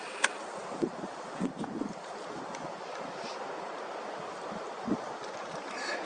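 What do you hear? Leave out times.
Outdoor ambience of light wind on the microphone and faint rustling, with a few soft scattered clicks and knocks.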